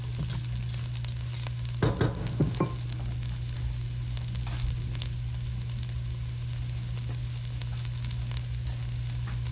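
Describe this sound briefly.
Rice, smoked sausage and peppers sizzling as they fry in a stainless steel pot, with a spatula stirring and scraping through them.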